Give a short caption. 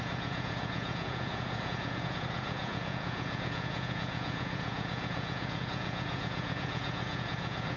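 Wood-Mizer LT35 portable band sawmill's engine running steadily at speed.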